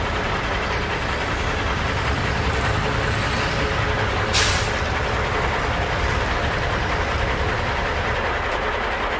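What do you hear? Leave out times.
Heavy truck engine running under a loud, dense rushing noise.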